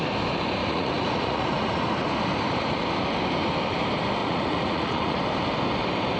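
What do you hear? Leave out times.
Hose-fed gas torch burning with a steady, loud rushing flame as it heats a bar of spring steel to red heat for bending.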